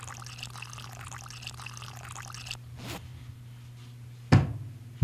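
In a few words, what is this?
urination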